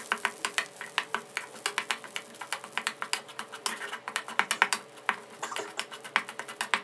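Metal spatula tapping and scraping against a metal wok while stir-frying shrimp paste in a little oil: quick irregular clicks and scrapes, several a second.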